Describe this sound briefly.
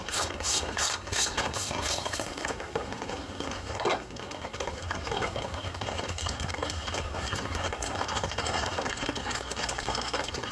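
Hand ratchet with a 16 mm spark plug socket clicking in quick runs as a spark plug is unscrewed from the cylinder head, with a steadier rasping stretch later on.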